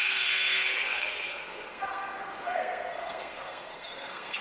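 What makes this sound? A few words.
buzzer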